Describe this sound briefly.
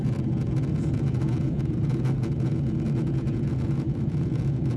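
Cabin noise inside a Boeing 777-300ER in flight: a steady, loud, low rumble of airflow and engines.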